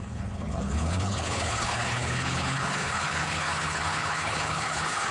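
Nissan Skyline R31's engine rising in revs about half a second in, then held at a steady higher speed, with a broad hiss joining it.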